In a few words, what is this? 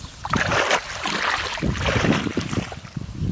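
water splashing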